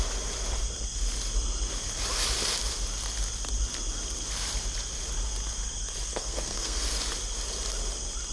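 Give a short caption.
Night-time chorus of insects and crickets: a steady, high-pitched shrill that goes on without a break, over a low rumble, with a few faint rustles.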